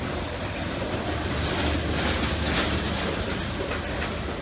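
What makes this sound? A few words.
freight train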